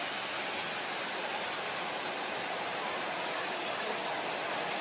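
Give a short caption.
Steady rush of running water from a park pond's fountain.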